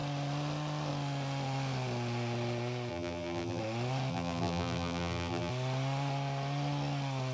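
Chainsaw running at full throttle, cutting through a wooden timber. Its pitch sags briefly about three and a half seconds in, and again slightly near the end, as the chain bites into the wood, then recovers.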